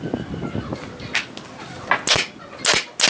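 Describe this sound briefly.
Pneumatic brad nailer firing nails through a pine board into the frame.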